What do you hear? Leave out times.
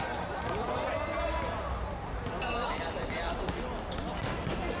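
Players' voices calling out across an outdoor futsal court, with a couple of sharp football thuds.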